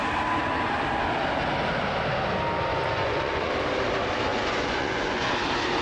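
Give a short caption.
Airbus A340-500 on final approach, its four Rolls-Royce Trent 500 turbofans making a steady jet roar with a high whine.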